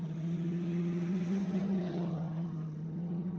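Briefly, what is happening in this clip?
996 Porsche 911 GT3's naturally aspirated flat-six engine running hard as the car is driven on a tarmac rally stage, passing by. The engine's pitch falls and rises through gear changes.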